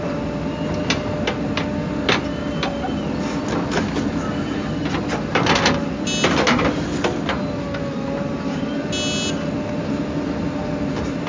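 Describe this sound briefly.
JCB 3DX backhoe loader digging and loading soil: its diesel engine runs steadily under load with a whining hydraulic pump tone that dips briefly now and then.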